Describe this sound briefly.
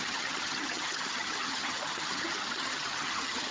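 Shallow creek water running over rocks and stones, a steady, even sound.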